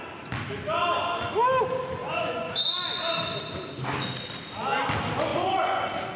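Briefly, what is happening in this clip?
Indoor basketball game sounds in a gymnasium: a basketball bouncing on the hardwood floor, sneakers squeaking, and players' indistinct shouts, all echoing in the large hall.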